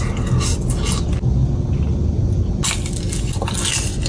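A bite of cheese pizza being chewed: a few soft, faint mouth noises over a low steady hum inside a car.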